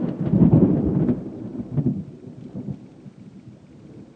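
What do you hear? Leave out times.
Thunder.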